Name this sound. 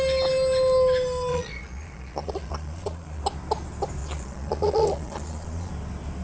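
rooster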